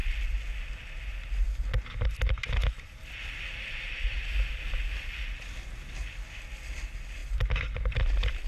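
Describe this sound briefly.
Wind buffeting the microphone of a camera riding along on a snowboarder, over the hiss of the snowboard's edge scraping across groomed snow as it carves downhill.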